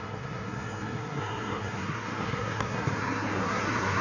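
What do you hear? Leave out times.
Road traffic.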